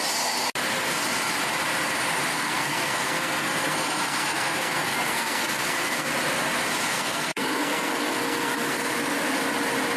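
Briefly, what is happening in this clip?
Restored stationary steam engines running: a steady mechanical clatter and hum.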